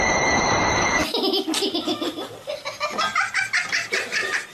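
A loud steady hiss with high whistling tones cuts off about a second in. High-pitched laughter follows in quick repeated bursts.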